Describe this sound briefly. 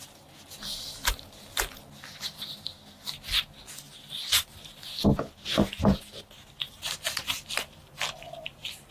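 Gloved hands working soft dough on a floured wooden board and baking sheet: scattered soft taps, pats and rubbing.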